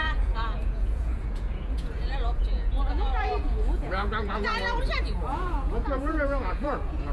Penglai Park, Shanghai - Chat
Many elderly people gathered to chat and play cards, Binaural recordings, Zoom H6+ Soundman OKM II
2 December, 13:42